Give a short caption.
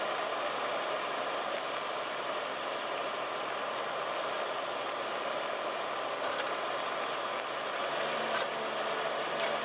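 Valmet 840.3 forwarder's diesel engine running steadily under load while its hydraulic crane swings the grapple and loads logs.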